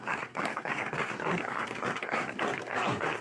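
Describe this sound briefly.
A small group of people applauding, with fast, overlapping hand claps that keep up steadily.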